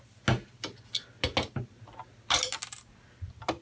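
Hard LEGO plastic pieces clicking and clacking as the model truck's hood is handled: a series of sharp separate clicks, with a quick cluster of clatter about two and a half seconds in, as a small piece, the hood emblem, is knocked loose.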